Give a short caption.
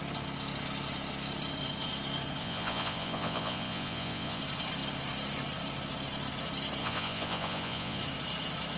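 An engine running steadily, with scattered sharp knocks heard over it.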